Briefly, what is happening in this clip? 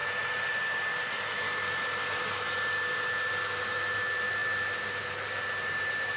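A model train of CSX ES44AC diesel locomotives and refrigerator cars running past, giving a steady mechanical hum with a thin steady whine over it.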